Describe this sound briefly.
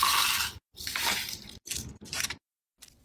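Kiwi flesh crushed with a stainless-steel muddler in a glass, a string of wet crunches.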